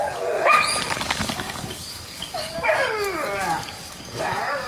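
Several hunting hounds giving voice, with short yelps and longer cries that fall in pitch, the cries overlapping about three seconds in.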